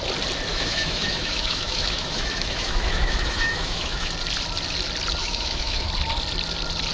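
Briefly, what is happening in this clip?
Steady hiss of water rushing past a SUP foil board's hydrofoil mast as the board flies over the sea.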